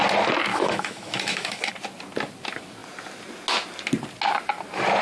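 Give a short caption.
Numatic Henry HVR200's hand-wound cable rewind: the reel in the top is turned to wind the long cord back in, a whirring rattle in two spells with a few sharp clicks in the quieter gap between. It is the older style of Henry rewind, which sounds different from the rewinds on newer Henrys.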